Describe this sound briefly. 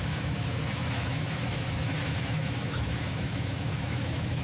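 Greens sizzling in hot oil as they are stir-fried in a steel wok, with the spatula stirring and scraping.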